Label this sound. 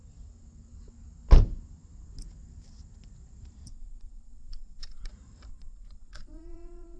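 car door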